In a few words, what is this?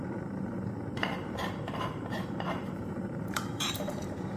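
spoon and pot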